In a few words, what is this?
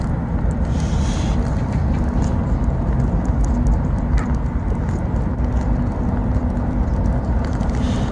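rabbit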